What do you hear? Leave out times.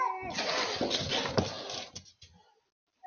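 Cats in a fight: a long, drawn-out caterwauling yowl.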